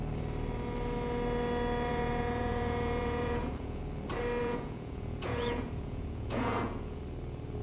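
Large board press running as its platens close down onto stacked wooden boards: a steady motor hum with a clear pitched tone for about four seconds, then a few short louder sounds in the second half.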